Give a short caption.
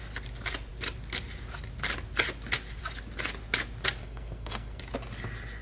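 A tarot deck being shuffled by hand.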